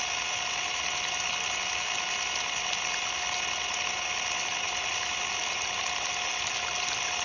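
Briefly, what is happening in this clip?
Ryobi cordless impact driver running continuously with a steady whine and a mechanical rattle, under a heavy spray of water hissing over it. Its battery board is exposed, and the tool keeps running through the soaking.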